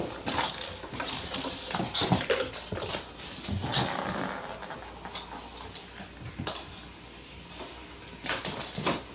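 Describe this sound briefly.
Kittens playing on a wooden floor: plastic balls rattling around track toys, toys and paws knocking and skittering.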